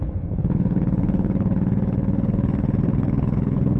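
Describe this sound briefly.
Honda Shadow 1100's V-twin engine running under way, heard from the bike itself.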